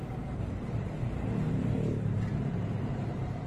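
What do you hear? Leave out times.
Motorcycle running steadily along a road in traffic, engine and road noise continuous, with a loaded truck's engine close ahead.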